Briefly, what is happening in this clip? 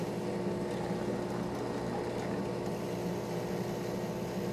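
WEN 4214 benchtop drill press running steadily at about 2,000 RPM, with an even motor hum and whine, while a new drill bit is fed through a scrap of white oak.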